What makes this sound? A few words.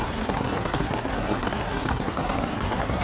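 rain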